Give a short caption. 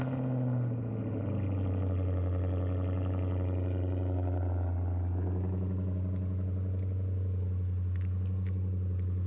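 Dodge Charger cold start.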